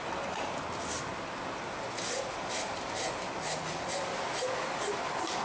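Wire battery-post cleaning brush twisted on a corroded battery terminal post: a run of short scraping rasps, with a sharp click near the end. The scraping is the corrosion being cleaned off the post.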